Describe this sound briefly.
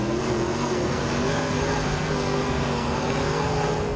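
A B-Mod dirt track race car's V8 engine at racing speed, heard from inside the cockpit. Its pitch repeatedly climbs and dips as the throttle goes on and off.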